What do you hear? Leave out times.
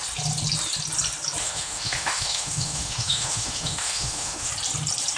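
Sliced red onions sizzling in hot oil in a steel wok: a steady crackling hiss.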